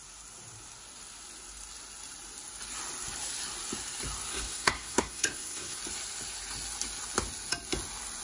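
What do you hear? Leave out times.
Onion-tomato masala sizzling steadily in a black kadai as yogurt is stirred into it with a metal spoon.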